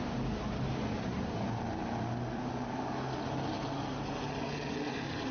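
Scania V8 truck engine with open exhaust pipes running steadily as the truck drives past.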